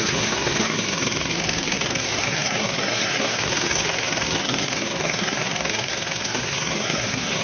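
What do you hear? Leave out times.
Bell 412 twin-turbine helicopter running on the ground with its rotor turning: a steady turbine whine over the rotor's low hum.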